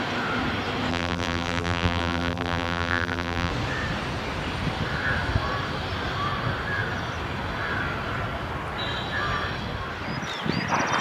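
Steady outdoor background noise with faint, short bird calls repeating about once or twice a second. Higher chirps come in around nine seconds in, and a low rumble near the end.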